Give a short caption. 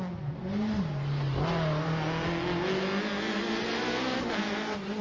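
Small rally cars (Renault Clios and a Peugeot 106) driven hard past one after another on a tarmac stage, engines revving high. The engine note climbs under acceleration and drops back at each gear change or as one car gives way to the next.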